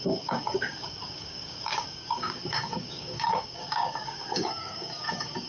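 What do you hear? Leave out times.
Spoon stirring a drink in a drinking glass, clinking against the glass.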